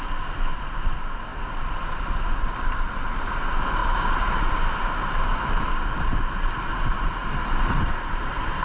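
Riding an electric bike on a dirt trail, with wind rumbling on the microphone and a steady mid-pitched whine from the e-bike's motor that grows a little stronger around the middle.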